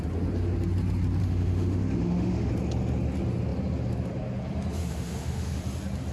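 A vehicle engine running with a low hum, swelling about half a second in and easing off after a few seconds.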